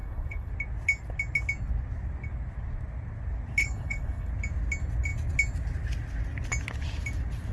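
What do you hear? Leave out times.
Small metal cattle bell tinkling in short, irregular clinks, over a low steady rumble.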